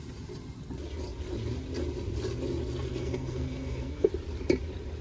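Water running and splashing, with two sharp knocks about half a second apart near the end.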